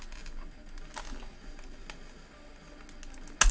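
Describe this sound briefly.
Small clicks and cardboard scrapes as a tightly packed Panini National Treasures trading-card box is pushed open by hand.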